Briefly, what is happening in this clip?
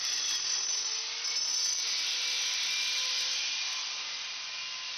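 Handheld electric power tool cutting tile.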